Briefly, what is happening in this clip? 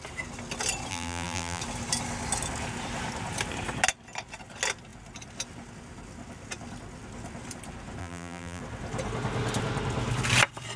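Kitchen knife cutting red bell peppers and onion on a wooden cutting board: irregular taps and knocks of the blade against the board.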